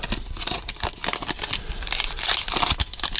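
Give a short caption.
Baseball card pack wrapper being torn open by hand, in irregular rips and crinkles.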